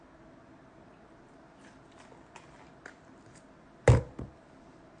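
Scattered light clicks and knocks of someone moving about and handling things, then a loud thump about three and a half seconds in, quickly followed by a softer second one, and a brief rustle near the end.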